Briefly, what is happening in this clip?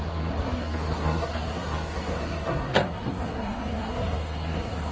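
Caterpillar 320D hydraulic excavator's diesel engine running under load as it digs sand and loads a dump truck, a steady low rumble.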